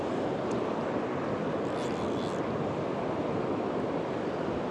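Steady rushing of river rapids, whitewater running over boulders in a mountain river.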